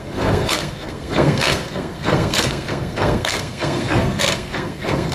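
A troupe of dancers' feet landing together on the stage floor in a steady rhythm, about one heavy thud a second with lighter footfalls in between.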